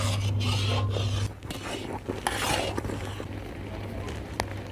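A scraper is dragged and stirred through thick, thickening carrot halwa in a large iron kadhai, making a rasping scrape that keeps it from sticking to the bottom. A low steady hum runs under the first second and a half, and two sharp clicks come near the end.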